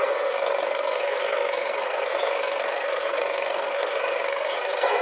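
Small geared electric motor of a homemade toy tractor running, a steady mechanical whir as the tractor drives.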